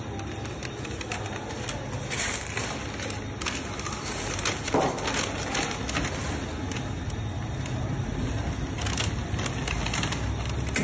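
Handling noise from threading packing film through the forming box of a pillow (flow-wrap) packing machine: scattered clicks, rustles and metal knocks, with one louder clatter about five seconds in, over a steady low machine hum.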